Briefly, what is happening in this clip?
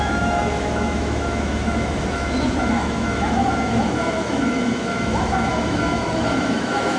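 Hankyu 1300 series electric commuter train pulling slowly into a platform, a steady running hum as it approaches.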